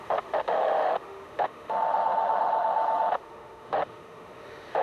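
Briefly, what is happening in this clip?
Radio static: bursts of hiss that cut sharply on and off many times.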